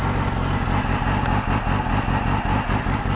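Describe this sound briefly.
2009 Yamaha R6 inline-four with an aftermarket M4 exhaust idling steadily.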